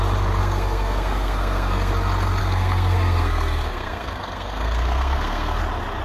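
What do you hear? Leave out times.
Wheel loader's diesel engine running hard under load as it pushes and heaps manure compost to mix it. It sounds like a heavy, low rumble that eases off briefly a couple of times as the machine changes direction.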